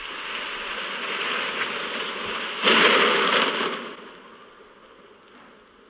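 Recorded sound of heavy monsoon rain, a steady hiss that swells about two and a half seconds in and then fades out. It is played as the sound of the monsoon's early arrival.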